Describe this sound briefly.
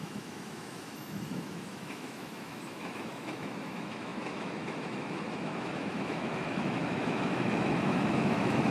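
Electric commuter train crossing a steel girder railway bridge.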